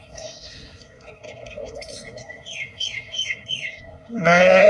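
Small birds chirping, including four quick falling chirps in a row about three seconds in. A little past four seconds a loud, long livestock call starts, the loudest sound here.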